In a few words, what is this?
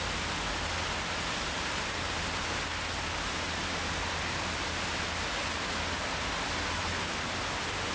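fountain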